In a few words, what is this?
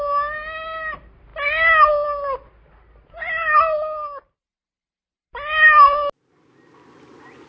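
donkey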